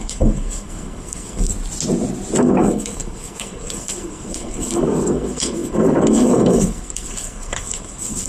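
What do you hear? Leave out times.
Metal knitting needles knitting stitches in chunky T-shirt yarn: faint scattered clicks of the needles against each other, with soft rubbing of the yarn between them.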